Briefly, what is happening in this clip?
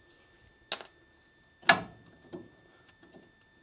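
Scattered light clicks and knocks of a hand tool and metal parts being worked on a Porsche 911 rear hub's e-brake hardware.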